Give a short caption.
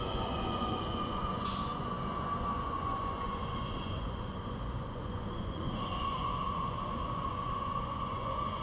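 Z 50000 Francilien electric multiple unit running in along the platform.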